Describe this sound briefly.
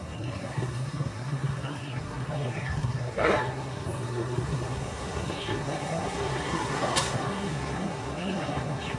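Street traffic rumbling steadily.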